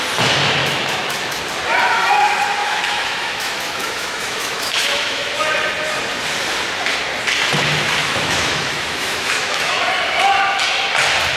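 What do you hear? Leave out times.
Ice hockey game heard from the stands: several high-pitched voices calling out in short bursts over steady rink noise, with sharp clacks and thuds of sticks and puck striking the ice and boards.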